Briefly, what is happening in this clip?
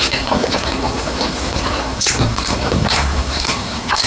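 Close-up wet eating sounds of a person eating goat trotters (mutton paya) in gravy with rice: chewing and lip-smacking, heard as many short, irregular wet clicks and smacks.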